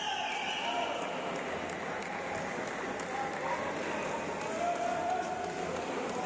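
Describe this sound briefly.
Volleyball being struck with sharp smacks during a rally in a large hall, over a crowd shouting and chanting with long held voices.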